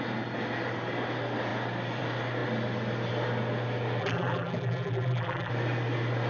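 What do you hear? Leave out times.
A steady low hum under a constant wash of indoor background noise.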